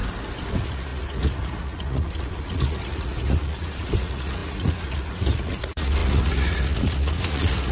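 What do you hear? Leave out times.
Heavy rain pelting a car's roof and windshield, heard from inside the moving car over the low rumble of the car, with many sharp drop impacts.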